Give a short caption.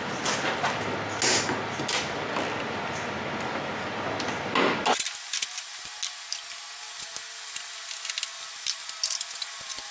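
Hand ratchet, socket and loose bolts making scattered metallic clicks and clacks as 12 mm bolts are taken out of the engine.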